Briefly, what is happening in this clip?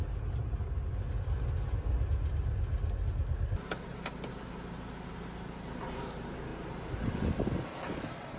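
A heavy vehicle's low engine rumble.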